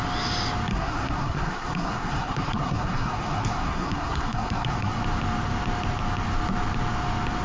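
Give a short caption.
Stylus tip tapping and ticking on a tablet's glass screen while handwriting, a run of light, irregular clicks. A faint steady hum runs underneath.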